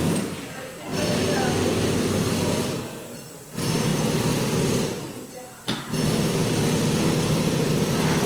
Zagreb, Varsavska - destruction of a pedestrian zone
borers, reactions of rare pedestrians
City of Zagreb, Croatia, 25 July